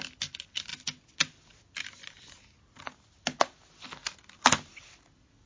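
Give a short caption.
A plastic Blu-ray case and disc being handled: an irregular run of sharp plastic clicks and snaps.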